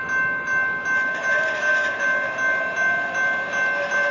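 Railroad crossing signal bell ringing in an even, fast rhythm, about three strikes a second, while the crossing gates lower for an approaching train.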